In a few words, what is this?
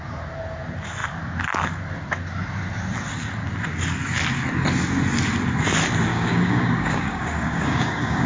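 vehicle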